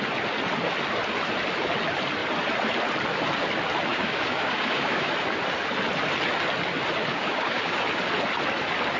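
Shallow, fast-flowing river rushing over rocks and boulders: a steady, even rush of water.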